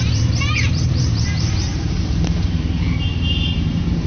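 Small birds chirping: a quick run of about eight falling chirps in the first two seconds and a short high trill a little after three seconds, over a steady low engine hum.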